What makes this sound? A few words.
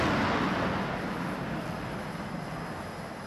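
jet aircraft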